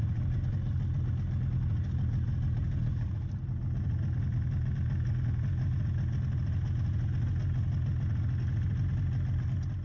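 Outboard motor of an inflatable boat idling with a steady low rumble, which fades out just before the end.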